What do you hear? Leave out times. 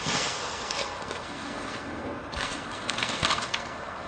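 Mountain bike rolling down a dirt trail strewn with dry leaves: a steady crunch and rustle from the tyres, with scattered sharp knocks and clatters as the bike hits bumps.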